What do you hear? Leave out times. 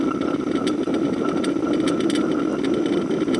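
Belgian balance siphon coffee maker brewing: boiling water and steam pushed from the heated copper boiler through the siphon tube into the glass bowl, bubbling and gurgling through the coffee grounds.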